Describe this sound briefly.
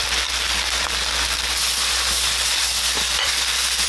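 Shrimp, rice noodles and egg for pad thai sizzling as they fry in a hot wok: a steady hiss, with a couple of brief clicks.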